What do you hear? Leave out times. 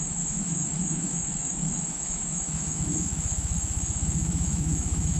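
Woodland insects, crickets or katydids, keeping up a steady high-pitched chorus with a fine rapid pulse, over a faint low rumble.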